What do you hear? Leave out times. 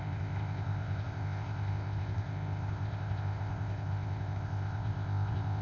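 1941 Farmall H tractor's four-cylinder engine running steadily as the tractor drives along, an even low hum with no change in pitch.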